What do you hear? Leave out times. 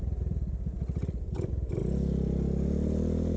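Motorcycle engine running under way.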